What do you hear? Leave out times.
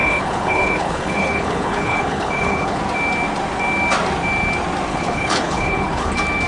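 Komatsu forklift's reversing alarm sounding evenly spaced high beeps over its running engine as it backs up.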